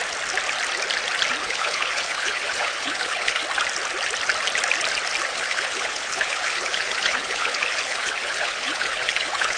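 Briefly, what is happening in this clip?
Steady trickling, bubbling water, even throughout.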